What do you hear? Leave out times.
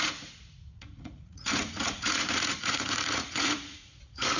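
Cordless impact driver hammering as it runs bolts back into a lawn mower's blade carrier and snugs them tight.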